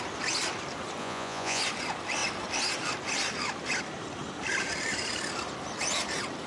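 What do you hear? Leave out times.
Shallow rocky creek water running over stones, a steady rushing ripple.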